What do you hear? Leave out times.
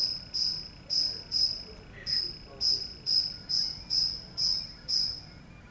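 A cricket chirping.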